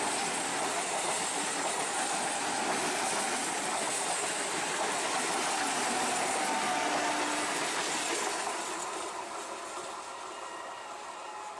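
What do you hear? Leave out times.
Electric multiple-unit local train running past close by at speed, a dense rush of wheel and rail noise.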